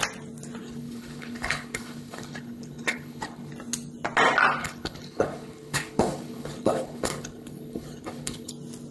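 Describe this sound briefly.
Hands working wet masala paste onto fish in a plastic tray, the tray knocking and scraping on the counter.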